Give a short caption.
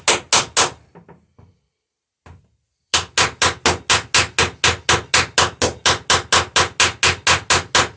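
Ball-peen hammer peening copper rivets in the wooden planking of a boat hull.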